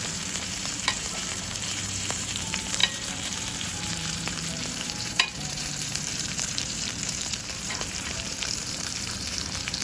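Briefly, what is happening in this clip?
Whole masala-coated pomfret pan-frying in oil on a cast-iron griddle.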